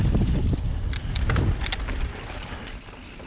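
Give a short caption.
Mountain bike riding down a dirt trail: wind buffeting the microphone over tyres rolling on dirt.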